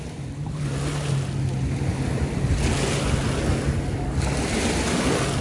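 River water washing and lapping at the shore, with wind buffeting the microphone. A steady low drone of a distant boat engine comes in about a second in and fades out a little past the middle.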